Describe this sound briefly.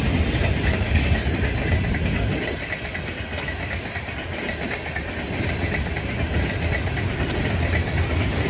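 Mixed freight cars of a Florida East Coast Railway freight train rolling past: a steady loud rumble and clatter of wheels on rail, with a few brief high squeaks.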